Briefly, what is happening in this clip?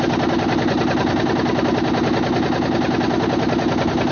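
Motorboat engine running steadily with a fast, even chug, heard from on board.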